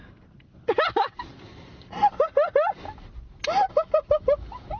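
A person laughing in high-pitched giggles: three runs of short, rapid 'ha' syllables.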